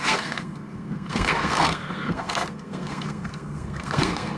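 Intermittent rustling and light scraping of packaging and small parts being handled during an unboxing, in short scattered bursts.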